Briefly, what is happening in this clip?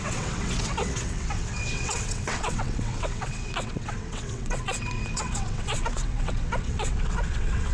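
Two-week-old puppies suckling at their mother's teats: quick, irregular wet sucking and smacking clicks, over a steady low hum.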